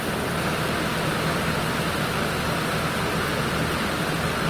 A big fan humming.
air-conditioning, ambiance, ambience, ambient, atmosphere, background, buzz, drone, fan, hum, machine, noise, vent